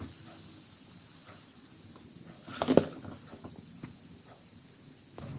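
Paper rustling as a book's pages are handled, loudest in one brief crackle about halfway, over a faint steady high hiss. A low, steady buzzing hum comes in near the end.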